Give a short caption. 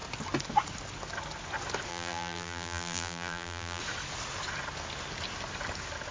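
Kitten lapping milk from a bowl, faint irregular wet clicks, with small rustles in the straw.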